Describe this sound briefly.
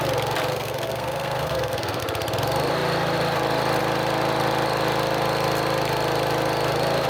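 Craftsman 27-ton log splitter's small gas engine pull-started, catching at once and running steadily.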